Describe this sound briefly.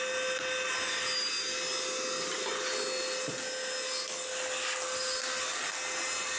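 Parkside cordless wet-and-dry vacuum running with its suction hose whistling.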